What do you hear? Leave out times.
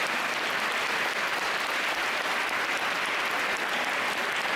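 Audience applauding steadily, with no break in the clapping.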